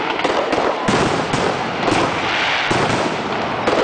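Finale of an aerial fireworks display: a dense, continuous barrage of shell bursts, bangs overlapping one another, with heavier booms about once a second.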